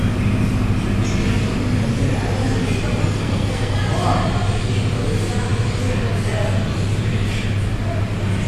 Freeport, Birżebbuġa, Malta - Freeport administration cantina
Freeport administration building, cantina
(SD702, DPA4060)